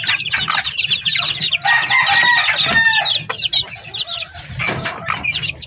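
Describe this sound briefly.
A brood of week-old chicks peeping continuously in short, high, falling chirps, while the mother hen clucks in short runs now and then.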